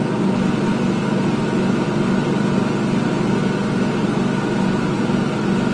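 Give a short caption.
Steady mechanical hum of a small motor running, with a whirring hiss under it and no change in level.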